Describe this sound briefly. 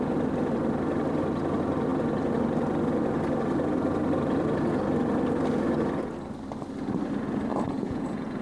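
A boat's engine running steadily, heard from on board.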